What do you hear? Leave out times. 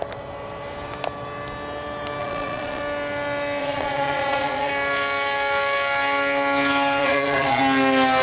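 Model airplane's motor and propeller buzzing as it flies past.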